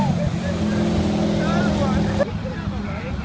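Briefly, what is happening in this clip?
Cars driving slowly past, a Chevrolet Corvette's V8 running with a steady low exhaust note.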